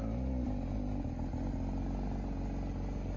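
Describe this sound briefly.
Porsche 992 GT3's 4.0-litre flat-six idling steadily as the car creeps backwards down trailer loading ramps.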